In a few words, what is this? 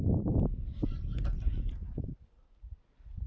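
wind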